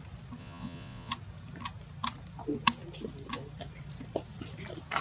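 A string of sharp, irregular clicks, about two a second, over a low steady hum.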